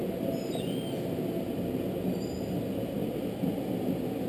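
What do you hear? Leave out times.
Go-kart running at speed around an indoor track, heard on board: a steady muffled rumble of the kart's motor and wheels on the concrete.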